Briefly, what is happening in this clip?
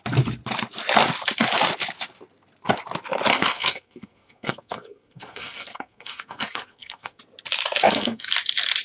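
Trading-card box packaging and the pack wrapper inside being torn open and crumpled by hand, in irregular bursts of ripping and crinkling.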